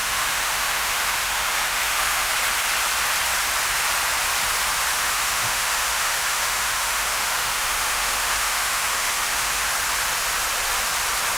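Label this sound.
rushing noise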